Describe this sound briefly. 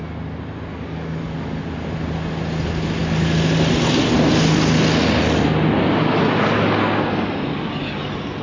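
V/Line VLocity diesel multiple unit passing at speed.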